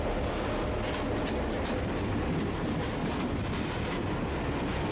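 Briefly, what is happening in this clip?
Diesel locomotive running with a deep engine rumble and a steady whine.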